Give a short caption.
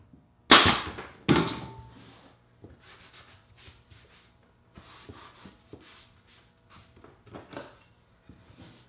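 Rag rubbing over the corners of a wooden picture frame.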